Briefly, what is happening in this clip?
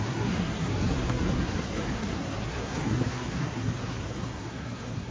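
Wind buffeting the microphone: a steady rushing noise with an uneven low rumble.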